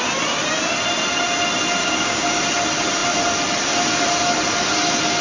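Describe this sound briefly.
ICE 3 electric high-speed train standing at the platform with its ventilation and equipment running in a steady loud hiss.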